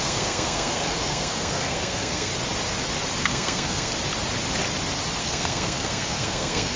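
Steady rushing of a waterfall, with rain falling.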